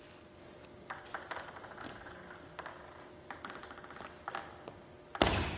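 Table tennis ball tapping lightly on the table and floor a few times as the players get ready for the next serve: soft, scattered clicks. About five seconds in, a sudden louder rush of noise breaks in.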